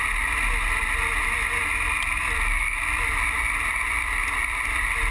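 Triumph Tiger Explorer's three-cylinder engine running steadily as the motorcycle rides a gravel track, mixed with tyre and road noise.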